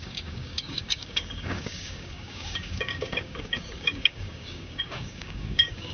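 Metal tools and engine parts clinking and clicking irregularly, some strikes leaving short ringing notes; the clinks come thicker in the second half.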